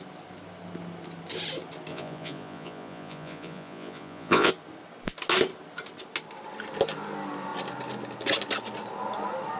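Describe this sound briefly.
Plastic zip ties being fastened around a wire: scattered faint clicks and rustle of handling.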